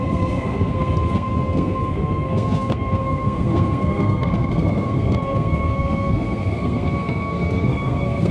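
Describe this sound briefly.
Electric multiple unit (EMU) train's traction motors whining in a slowly rising pitch as the train picks up speed.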